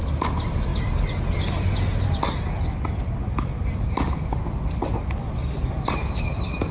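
Tennis rally: sharp racket-on-ball strikes and ball bounces about every one to two seconds, the loudest two from the near player's shots. Faint birdsong in the background.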